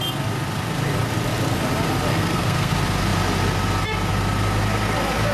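A steady low engine hum, as of an idling motor, that grows a little stronger about half a second in, with a faint steady high tone above it.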